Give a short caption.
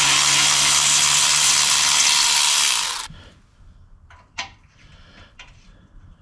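Cordless ratchet running a thread chaser into a damaged threaded hole to straighten the threads. It runs in three bursts.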